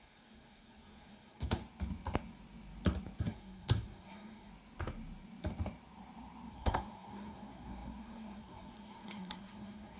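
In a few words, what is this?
keyboard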